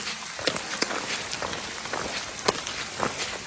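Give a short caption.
Light rain falling, with scattered irregular drop ticks and the footsteps of people crossing a wet road.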